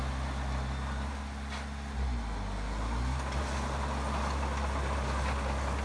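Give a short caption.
Komatsu D20P bulldozer's diesel engine running under load, its pitch stepping up and down several times as it works.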